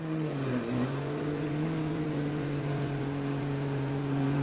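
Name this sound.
truck engine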